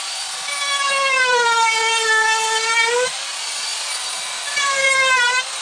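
Compact trim router running with a high-pitched whine that dips in pitch and rises back twice, as if working the planter box's pallet-wood edges, then cuts off at the end.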